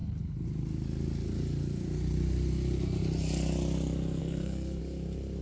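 An engine running steadily, growing louder about one and a half seconds in and easing off near the end.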